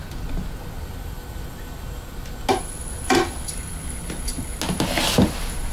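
A few light clicks and knocks from hands handling an old record player while putting on a record, with a short rustle a little after the middle.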